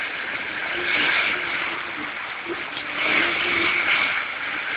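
Muddy floodwater rushing past in a steady, noisy flow.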